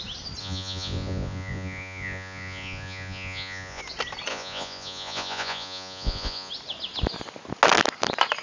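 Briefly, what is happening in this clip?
Songbirds singing in the surrounding forest.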